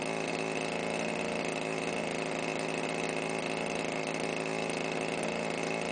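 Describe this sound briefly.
DLE 30 single-cylinder two-stroke gasoline engine running at a steady, unchanging speed, turning its propeller during engine break-in.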